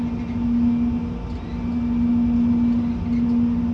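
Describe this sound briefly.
Running noise inside a moving vehicle's cab.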